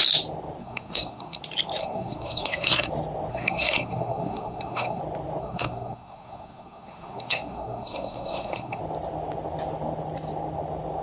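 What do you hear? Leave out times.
Small plastic slime containers being opened and handled.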